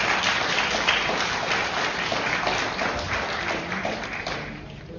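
Audience applauding with many hands clapping, dying away about four and a half seconds in.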